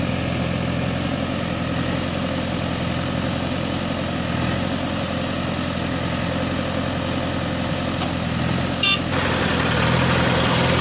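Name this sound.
diesel engine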